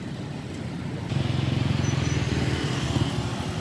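Road traffic noise, then from about a second in, a motorcycle engine idling close by with a fast, even pulse.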